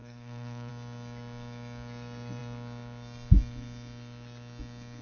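Steady electrical mains hum with a buzzy run of overtones, carried on the recording. A single short low thump comes about three and a half seconds in.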